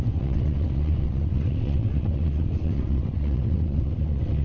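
Shinkansen bullet train running, a loud steady low rumble.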